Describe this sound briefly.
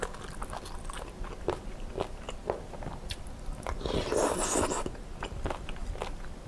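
Close-miked chewing and biting of spicy boneless chicken feet: many small wet clicks and some crunches.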